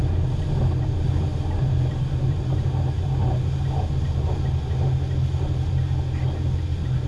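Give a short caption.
Outboard motor running at speed while the boat pulls a tube, a steady low rumble mixed with wind and wake-water noise.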